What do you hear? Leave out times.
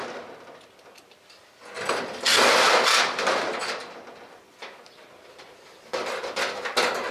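Steel double doors and a metal hasp clanking and rattling in irregular bursts as the hasp is swung and the doors are worked shut.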